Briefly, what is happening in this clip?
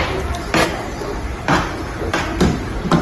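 Metal spoon stirring a tomato mixture in a stainless steel frying pan, knocking against the pan in several separate sharp taps.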